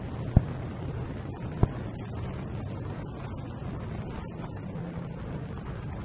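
Motorcycle engines running at riding speed, heard from a moving motorcycle with wind and road noise. Three sharp thumps cut through, about half a second, one second and one and a half seconds in.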